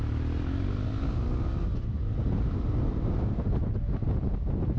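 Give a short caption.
BMW F800GT parallel-twin motorcycle engine pulling.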